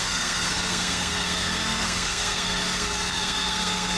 street ambience, workers on the roof of a house, sound of the nearby bridge